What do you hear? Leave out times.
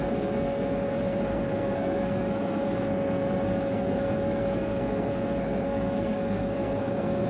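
Caterpillar 140G motor grader's six-cylinder diesel engine running steadily as the grader drives along a sealed road, heard from inside the cab, with a constant whine held over the engine drone.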